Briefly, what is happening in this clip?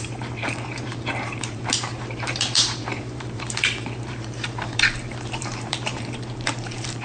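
Close-miked chewing and mouth sounds while eating seafood boil: scattered sharp, wet clicks and smacks at an irregular pace, over a steady low hum.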